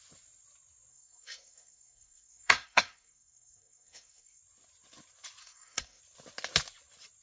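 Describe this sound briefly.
Sharp chopping strikes of a blade cutting into a bamboo shoot.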